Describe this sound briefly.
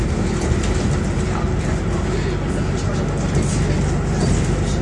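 City bus heard from inside the passenger cabin while driving.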